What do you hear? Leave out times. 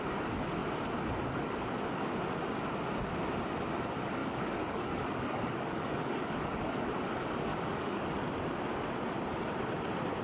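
Steady rushing of river rapids, water pouring over rocky shoals.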